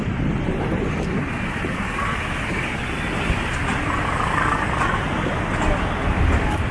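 Steady city street traffic noise, with minibuses and cars passing close by and running in the street.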